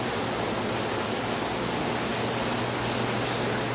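Steady hiss with a low, even hum underneath: the background noise of a lecture-hall recording.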